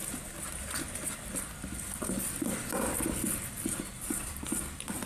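Metal spoon stirring thick risen rice-flour batter in a stainless steel bowl, knocking faintly against the bowl about three times a second, with one sharper clink about two and a half seconds in. The batter is being stirred down to let the trapped air out.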